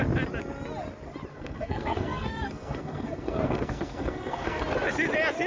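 Wind rushing over the microphone aboard a speedboat under way, with the boat's steady low rumble and passengers' voices and laughter rising over it twice.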